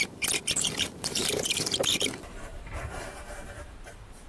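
Cardboard being handled and scraped, with a quick run of short scratchy rustles for about two seconds, then fainter rubbing.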